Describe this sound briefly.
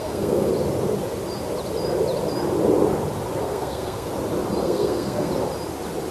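Distant steam locomotive working hard as it approaches.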